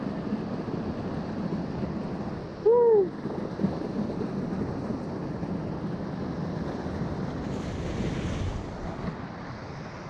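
Steady rush of a stream and waterfall close by, with some wind on the microphone. About two and a half seconds in, a brief loud call that rises then falls in pitch.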